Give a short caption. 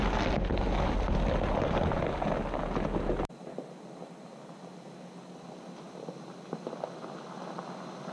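Vehicle driving, with wind buffeting the microphone.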